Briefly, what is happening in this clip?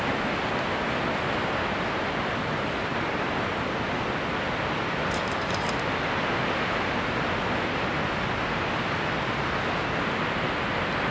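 Niagara Falls: a loud, steady rush of falling water.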